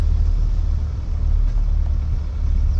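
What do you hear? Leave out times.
Steady low rumble of a car driving along a country lane: engine and tyre noise with no change in pace.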